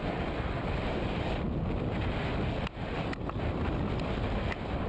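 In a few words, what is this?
wind noise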